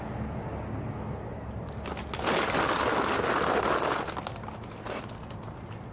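Plastic bag of seed-starting mix crinkling and rustling as it is handled, loudest for about two seconds from around two seconds in, with a short rustle again later. A steady low rumble runs underneath.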